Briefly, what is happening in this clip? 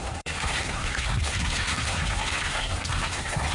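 Ducks splashing and dabbling in shallow muddy water.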